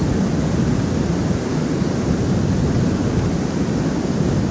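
Steady rushing of water pouring over a low dam, an even, unbroken wash of noise heavy in the low end.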